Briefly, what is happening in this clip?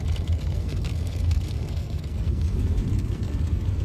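Vehicle cab on a wet road.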